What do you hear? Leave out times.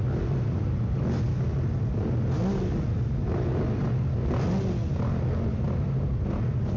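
Several motocross bikes idling together at a supercross starting gate, loud and close to the camera, with repeated throttle blips.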